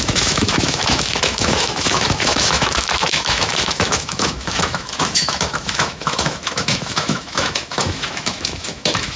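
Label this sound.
horse hooves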